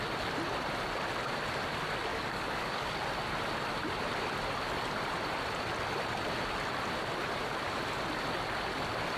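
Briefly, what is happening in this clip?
Mountain stream pouring over a fallen log in a small, wide waterfall and splashing over the rocks below: a steady, even rush of falling water.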